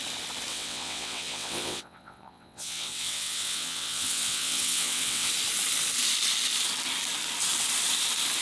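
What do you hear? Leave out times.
A pot of cheonggukjang stew bubbling quietly on the stove, with a wooden spoon stirring and knocking in the pot.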